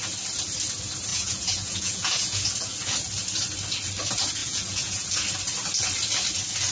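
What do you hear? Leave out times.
Pork cheek frying in its own rendered fat in a nonstick wok: a steady sizzle with many small crackles and pops.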